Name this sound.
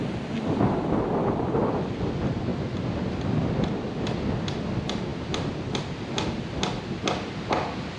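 wind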